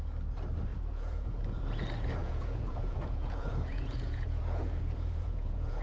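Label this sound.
boat engine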